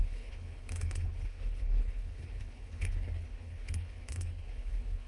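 Scattered clicks from a computer mouse and keyboard, some single and some in quick runs of two or three, over a steady low hum.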